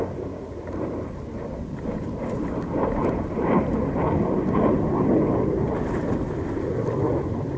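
Wind buffeting the action camera's microphone, mixed with the rumble and rattle of a mountain bike rolling down a loose rocky gravel trail. The noise grows louder through the middle.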